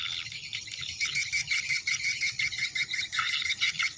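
Dense chorus of calling frogs and insects: a rapid, even pulsing with a steady high note over it.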